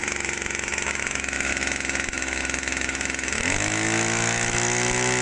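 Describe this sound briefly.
The small engine of a Kawasaki backpack power sprayer is pull-started and catches at once.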